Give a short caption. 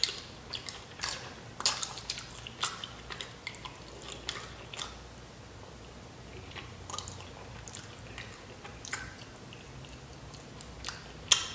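Close-miked chewing of loaded nachos with melted cheese and meat, full of irregular wet smacks and clicks, a few of them much sharper than the rest.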